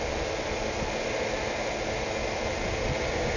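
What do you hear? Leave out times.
Radio-controlled scale MD 369 model helicopter flying at a distance.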